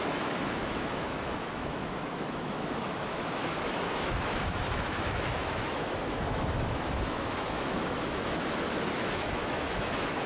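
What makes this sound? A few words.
ocean waves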